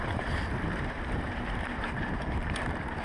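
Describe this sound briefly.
Wind buffeting the microphone of a camera riding on a mountain bike, over the steady rumble of knobby tyres rolling on a gravel dirt road, with occasional small clicks and rattles from the bike.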